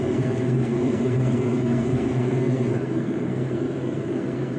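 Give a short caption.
Steady whirring hum of a kitchen fan motor running while patties pan-fry.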